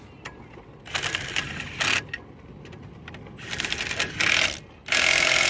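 Impact wrench hammering the lug nuts tight on a wheel, in three short bursts, the last one the longest.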